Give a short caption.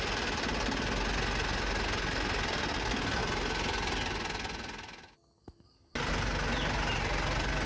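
A steady engine running noise.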